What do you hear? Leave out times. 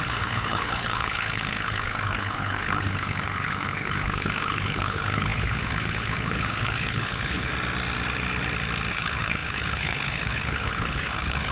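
A farm tractor's engine running steadily under load as it pulls the sled down a tractor-pull track.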